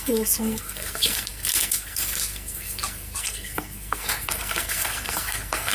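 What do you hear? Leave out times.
A plastic seasoning sachet crinkling as it is handled and snipped open with scissors, with scattered light clicks and rustles.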